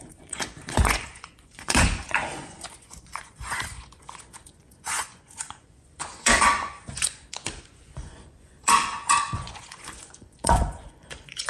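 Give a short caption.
A chef's knife cutting a raw whole chicken open on a wooden cutting board: crunching through bone and cartilage and tearing of skin in scattered bursts, with sharp knocks of the blade or bird on the board.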